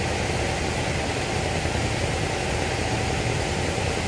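Steady rushing of flowing river water, an even hiss with a low rumble and no separate events.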